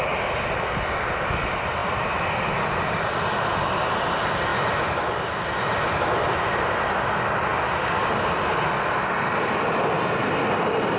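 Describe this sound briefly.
Boeing 737-700's CFM56-7 turbofan engines running at taxi power.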